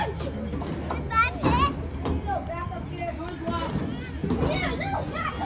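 Indistinct overlapping voices of spectators and players talking and calling out, with a louder high-pitched shout about a second in.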